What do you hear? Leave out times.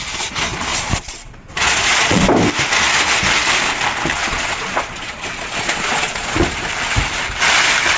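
Plastic bags rustling and crinkling in uneven stretches as they are pulled off a pair of speaker cabinets.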